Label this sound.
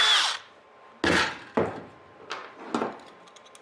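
drill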